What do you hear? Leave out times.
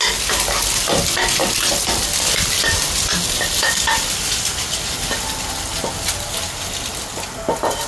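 Beaten eggs frying in hot oil in a pan, sizzling as a spatula stirs them, with frequent quick scrapes and clicks of the utensil against the pan.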